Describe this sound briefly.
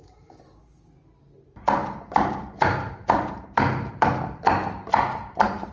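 Pestle pounding garlic, ginger and dried red chillies in a kundi mortar.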